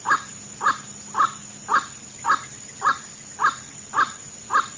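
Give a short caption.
White-breasted waterhen (ruak-ruak) lure call.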